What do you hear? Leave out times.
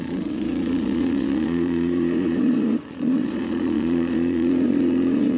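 Dirt bike engine running under load on a trail, mostly steady, with the throttle briefly rolled off a few times.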